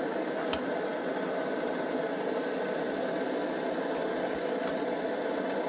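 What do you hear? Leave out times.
Liquid-fuel camping stove, fed from a pressurised fuel bottle, burning steadily under a pot.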